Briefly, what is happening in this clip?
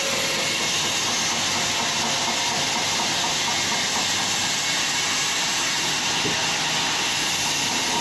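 Large band saw running, with steady loud noise and a faint high whine as it cuts timber.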